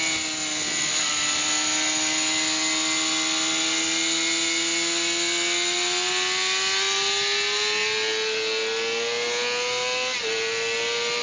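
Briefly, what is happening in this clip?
Motorcycle engine at high revs on track.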